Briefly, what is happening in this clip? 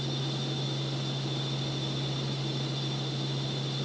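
Light helicopter in flight, heard from inside the cabin: a steady drone of engine and rotor with a constant low hum and a thin high whine over a rush of air noise.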